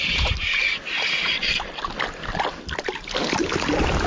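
Splashing and sloshing of a hooked brook trout being brought in and landed at the creek's edge, with a cluster of close knocks and rustling in the last second or so as it is handled.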